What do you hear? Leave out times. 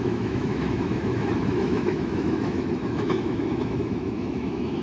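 Nilsagor Express passenger coaches rushing past at speed, their wheels clattering over the rail joints.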